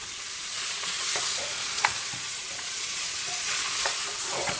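Beef rib pieces sizzling as they brown in hot fat with onion and garlic in an aluminium pressure cooker, stirred with a wooden spoon. A few sharp knocks cut through the steady sizzle, the loudest about two seconds in.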